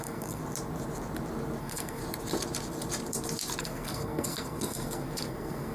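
Paper planner stickers and sticker sheets being handled, peeled and pressed onto the planner pages: scattered light crackles and ticks over a faint steady hum.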